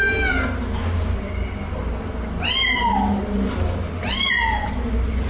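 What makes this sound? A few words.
kitten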